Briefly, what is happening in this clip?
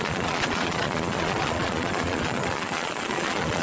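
An empty test train running at about 90 km/h across a bridge.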